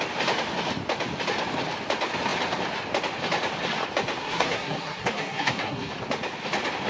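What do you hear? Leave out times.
Passenger train of LHB coaches running past close by: a steady rumble with a rapid, continuous stream of wheel clicks over the rail joints.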